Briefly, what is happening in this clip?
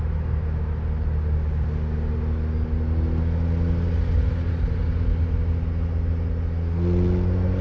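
BMW R 1250 GS Adventure's 1254 cc boxer-twin engine and exhaust running while the bike is ridden at highway speed.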